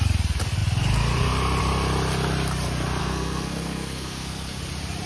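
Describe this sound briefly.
Small motorcycle engine running under way.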